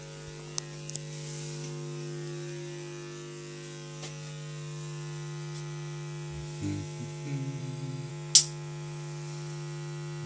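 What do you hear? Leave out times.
Steady electrical hum with a stack of overtones, strongest low down, broken by sharp clicks.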